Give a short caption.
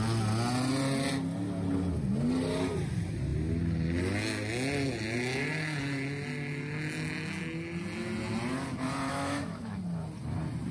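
Off-road vehicle engine revving hard and easing off again and again, its pitch rising and falling with throttle and gear changes during a sprint run.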